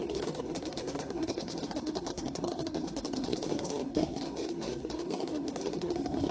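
Single-cylinder racing long-tail boat engine running hard and steady, driving the long propeller shaft as the boat planes across the water.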